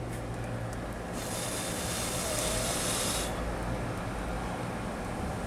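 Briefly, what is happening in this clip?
Long breaths blown onto glowing coals in an offset smoker's steel firebox to get fresh wood chunks to catch: three long whooshing blows.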